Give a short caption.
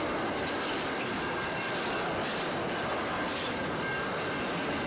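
Aurizon grain train hopper wagons rolling past at close range: a steady rumble of steel wheels on the rails, with repeated clickety-clack as the wheelsets cross rail joints. A thin, steady high tone runs over it.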